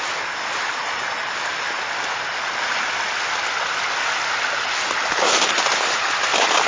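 Steady hiss of open river water flowing. Near the end, crunching steps in frozen snow come roughly once a second.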